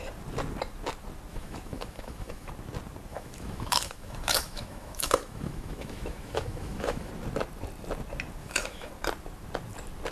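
Close-miked chewing and crunching of shell-on prawns, crisp crackling bites throughout, the loudest crunches about three and a half to five seconds in.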